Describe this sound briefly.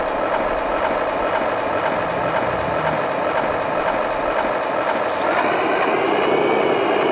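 Electric gear motors and 3D-printed tracks of a 1:14 scale RC bulldozer running as it pushes soil with its blade.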